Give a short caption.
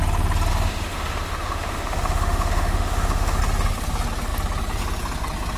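Swaraj 744 FE tractor's three-cylinder diesel engine under load as it pulls a loaded trolley through mud.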